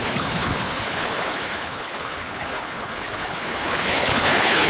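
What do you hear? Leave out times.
Seaside ambience.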